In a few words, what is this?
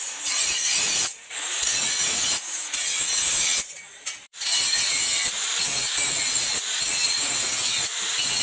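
angle grinder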